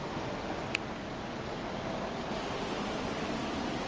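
Steady rush of the Ganges running over rocky rapids, an even noise without rhythm, with a single brief click about a second in.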